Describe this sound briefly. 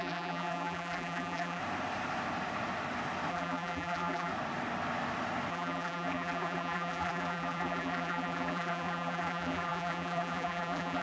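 Claas Tucano 320 combine harvester running under load as it cuts rapeseed: a steady machinery drone with a held whine, growing gradually louder as it draws closer.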